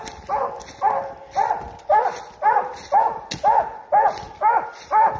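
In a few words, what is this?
dog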